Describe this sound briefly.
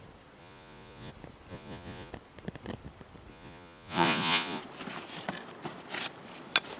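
Small wood-burning camp stove crackling under a steel cooking pot, with sharp metallic clinks as the pot lid and spoon are handled.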